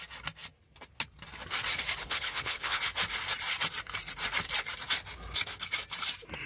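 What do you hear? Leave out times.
Coarse P40 sandpaper rubbed rapidly back and forth by hand over the rusty steel flange of an exhaust catalytic converter, cleaning rust off its mating surface. The scratching comes in stretches broken by several short pauses.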